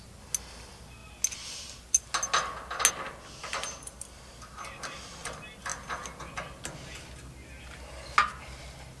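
Metal clinks and knocks of an 8-inch solid rubber wheel's metal hub being worked onto its axle rod by hand. The sharp taps are scattered, with a cluster a couple of seconds in and the loudest one about eight seconds in, over a steady low hum.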